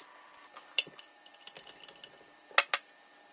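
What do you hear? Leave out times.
Scattered light clicks and knocks of a paper shredder's plastic and metal parts being handled during disassembly, with three louder knocks spread through.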